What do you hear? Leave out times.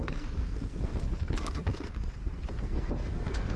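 Wind buffeting the microphone while a mountain bike rolls fast down rough dirt singletrack, its tyres rumbling over stones and roots, with many small rattles and knocks from the bike.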